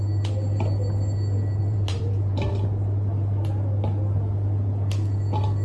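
Short, sharp clicks and snaps from fingers picking and breaking small pieces of food over a steel bowl, about eight at uneven intervals, over a steady low hum.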